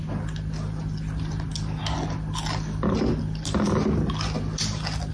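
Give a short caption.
Close-up eating sounds: chewing and lip smacking with many small wet clicks as food is eaten by hand from brass plates, over a steady low hum.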